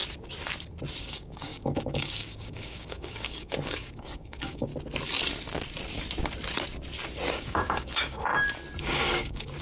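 A hand mixing and squeezing soft, sticky fekkas dough in a glass bowl: irregular soft crackling and squishing as the fingers work flour into the wet dough. A few sharper knocks come near the end, the loudest about eight and a half seconds in.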